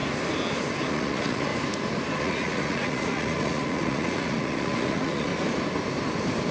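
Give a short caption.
Helicopter engines running: a loud, steady rumble with a faint steady turbine whine.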